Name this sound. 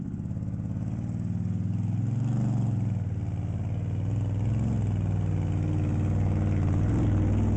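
pickup truck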